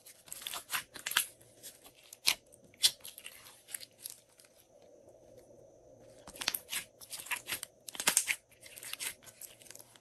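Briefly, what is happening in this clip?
Glossy slime being squished, folded and stretched by hand, giving a dense, irregular run of sticky clicks and pops.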